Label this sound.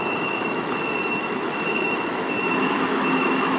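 backup alarm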